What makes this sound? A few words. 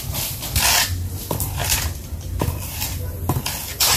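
leaf raking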